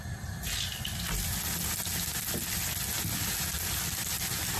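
Coconut-and-breadcrumb-coated plantain frying in shallow oil in a non-stick pan, sizzling. The sizzle starts about half a second in, builds to a steady level within the next second and holds, with a few faint ticks.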